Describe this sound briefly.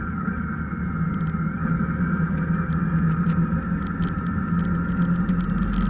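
Vehicle engine running steadily at an even speed with road noise. Scattered ticks come in over the hum, and a hiss joins in during the latter part.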